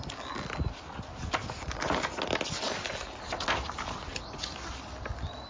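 Pages of a picture book being turned and handled: soft rustling with scattered clicks, the two sharpest about two and three and a half seconds in.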